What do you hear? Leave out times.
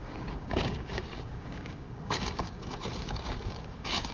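Handling noise of loose items being moved around in a car's open cargo area: scattered knocks, clatters and rustles.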